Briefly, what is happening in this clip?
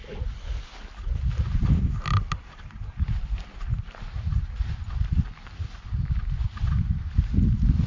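Dogs (a chocolate Labrador and a springer spaniel) sniffing and rustling through long grass close to the microphone, over a low, uneven rumble.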